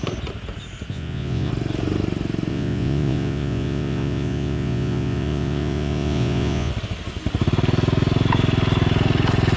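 Small motorcycle engine running, briefly easing off about six and a half seconds in, then getting louder as it approaches along the track.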